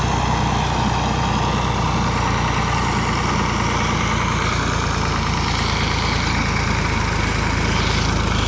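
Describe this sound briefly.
Massey Ferguson 240 tractor's diesel engine running steadily while it drags a rear leveling blade through loose soil.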